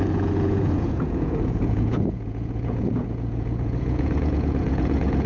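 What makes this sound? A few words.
armored car engine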